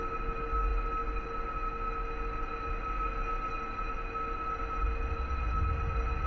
Soundscapes > Urban
AMBUrbn-Contact Mic street noise near a lamppost SoAM Sound of Solid and Gaseous Pt 1
There is one sound of my first test field recording Library "Sound of Solid and Gaseous Pt.1" with Zoom H4e and Contact mic by IO Audio. Wish it will be useful! Record_by_Sound_of_Any_Motion SoAM
contact, metal